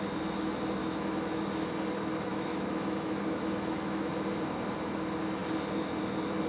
Soundscapes > Indoors
Placed my recorder on the floor of our garage, and captured the gentle hum of the refrigerator. Very quiet, very ambient. Makes for a great background loop. Cut to loop, so it can play end on end. Recorded with a Tascam DR-100mkii, processed in Pro Tools.